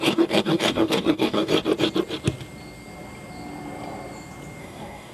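Round rasp filing the sides of a wooden hammer handle in quick back-and-forth strokes, several a second, shaping it to fit the hammer head's eye. The rasping stops abruptly about two and a half seconds in, leaving only a faint, steady background.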